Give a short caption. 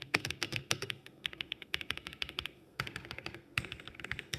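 Typing on an RK Royal Kludge S98 96% mechanical keyboard fitted with pale green tactile switches.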